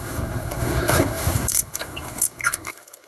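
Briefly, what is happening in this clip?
Scattered metallic clicks and clinks of a swivel spark plug socket and extension being worked in the spark plug well to loosen the old plug.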